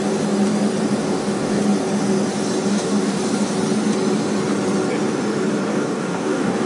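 2006 Komori Lithrone LS 529+C sheetfed offset printing press running at production speed: a steady mechanical din over a constant low hum.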